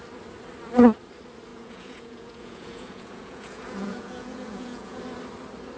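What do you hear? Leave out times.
Honey bees humming steadily around an open hive.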